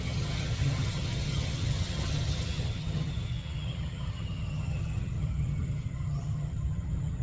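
Steady outdoor background noise: a low rumble throughout, with a high hiss that fades about two and a half seconds in, giving way to a faint whine that slowly falls in pitch.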